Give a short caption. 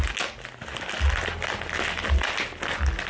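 A plastic mailer bag crinkling and crackling in irregular bursts as it is handled and pulled open by hand, with a few dull low bumps from the handling.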